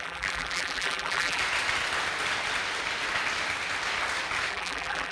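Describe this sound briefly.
Congregation applauding.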